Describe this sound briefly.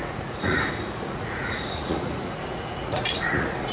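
Green chilies and whole almonds dropped into a stainless steel mixer-grinder jar, clattering and clinking against the metal in a few short bursts.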